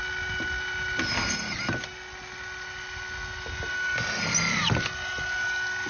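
Simpson Quik Drive cordless auto-feed screw gun running continuously with its trigger locked, a steady motor whine. Three times, about three seconds apart, the whine dips and recovers as the gun drives a 3-inch collated subfloor screw into the AdvanTech subfloor panel.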